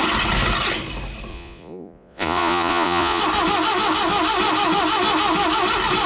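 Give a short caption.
Starter cranking a 1970 Datsun L16 inline-four.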